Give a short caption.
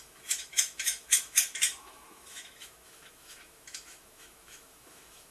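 Small metallic clicks and clinks from handling a refractor guidescope in its metal guidescope rings and thumbscrews.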